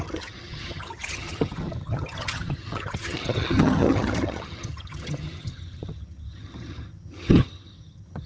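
Kayak and paddle sounds as the boat passes beneath a fallen tree: irregular splashes, knocks and scrapes, loudest around four seconds in, then quieter, with one sharp knock about seven and a half seconds in.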